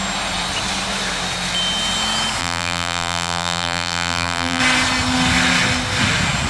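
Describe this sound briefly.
Electric motors and propellers of a remote-control inflatable raft running, a steady whine whose pitch rises and falls with the throttle.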